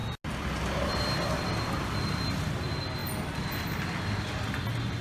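Steady din of street traffic, with the whole sound cutting out for an instant just under half a second in.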